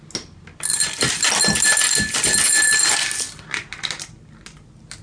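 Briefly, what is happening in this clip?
A homemade chain-reaction machine running: balls rolling and dropping onto wooden and plastic track, wooden blocks and dominoes toppling, heard as a long series of separate clicks, knocks and clatters.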